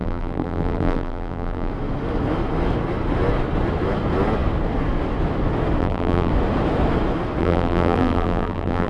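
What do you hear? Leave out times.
Polaris SKS 146 snowmobile's two-stroke engine running under way, its pitch rising and falling with the throttle.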